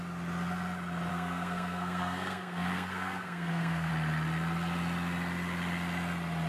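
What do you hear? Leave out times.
Off-road 4x4's engine running under load, its pitch held fairly steady with small rises and dips.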